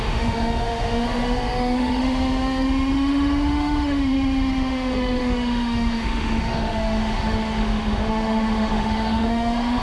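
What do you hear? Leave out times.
Onboard sound of a sport motorcycle at speed on a racetrack. The engine holds high revs.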